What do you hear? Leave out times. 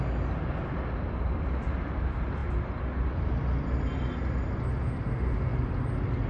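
Dense road traffic on a jammed multi-lane highway: a steady rumble of car and truck engines and tyres that swells and eases.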